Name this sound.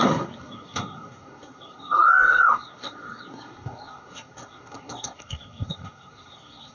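whistling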